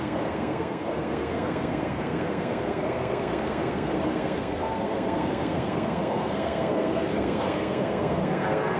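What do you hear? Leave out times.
Osaka Metro 22 series subway train pulling away from the platform, its traction motors whining in a rising pitch as it accelerates, with wheel and rail noise growing louder as the cars pass.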